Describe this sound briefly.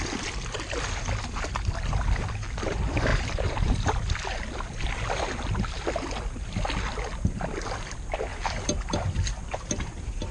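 Close rustling and scraping as a spotted dove moves about inside a wire-mesh trap, brushing leaves and the camera.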